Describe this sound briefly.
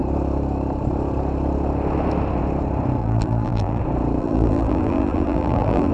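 Motorcycle engine running steadily at low speed while riding, its pitch rising and falling slightly with the throttle.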